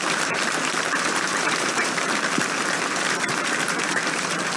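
Large crowd applauding with dense, steady clapping.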